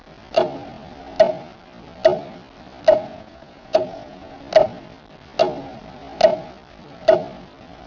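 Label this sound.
clock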